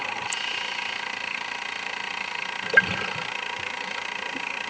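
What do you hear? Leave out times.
Underwater recording through a diving camera's housing.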